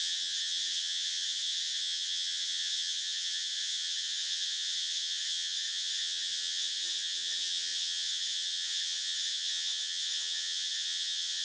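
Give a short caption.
Steady insect chorus: a constant, high-pitched drone of crickets or cicadas with no breaks.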